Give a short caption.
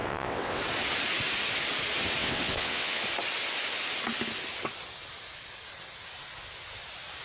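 Soda foam fizzing on sand: a steady hiss of bubbles bursting.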